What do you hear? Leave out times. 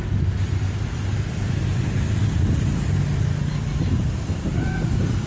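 Street traffic.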